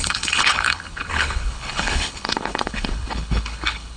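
Rustling and scattered light clicks from a hand-held phone being carried while walking, with a sharper cluster of clicks about two and a half seconds in.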